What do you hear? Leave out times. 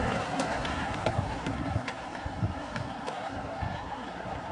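Wind buffeting the microphone.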